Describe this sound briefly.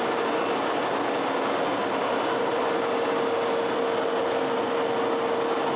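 Steady machine-shop background noise: a constant mechanical hum with one steady mid-pitched tone, unchanging throughout.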